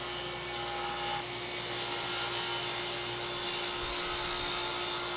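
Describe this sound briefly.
Table saw blade cutting along the edge of a wooden checkerboard panel, over the steady hum of the running saw.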